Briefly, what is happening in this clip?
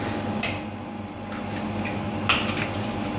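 Eggs cracked against the rim of a stainless steel container: several short, sharp taps spread out over a steady hum.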